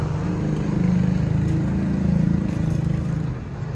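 Diesel truck engine running steadily with a rapid low pulsing. It grows louder in the middle and eases off about three and a half seconds in.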